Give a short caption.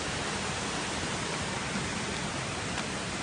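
Steady rushing of running water, an even wash of noise that doesn't change throughout.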